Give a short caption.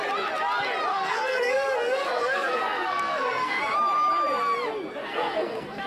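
Overlapping voices of several spectators talking and calling out at once, a steady chatter in which no single speaker stands out.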